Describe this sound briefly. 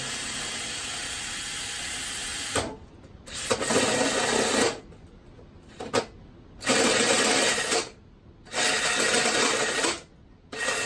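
Cordless drill with a hole saw boring through PVC pipe.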